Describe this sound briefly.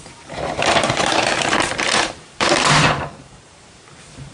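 Cardboard takeaway box being handled and opened.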